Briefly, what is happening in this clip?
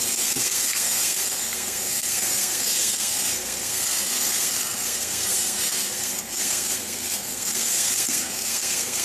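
Large plastic-wrapped bales rustling and crinkling as a man climbs and kneels on them, a continuous crackly rustle. A steady low hum runs underneath.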